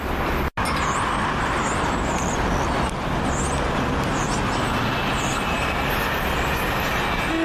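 A steady rushing train noise, then near the end one short blast of a multi-note train horn from an approaching NJ Transit Arrow III electric multiple-unit train.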